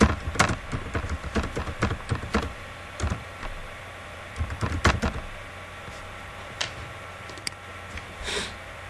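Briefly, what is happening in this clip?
Typing on a computer keyboard.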